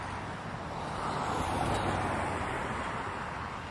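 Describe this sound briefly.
Road traffic.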